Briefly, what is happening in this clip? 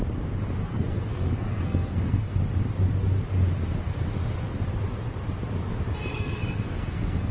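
Busy street traffic: cars and buses running past in a steady rumble.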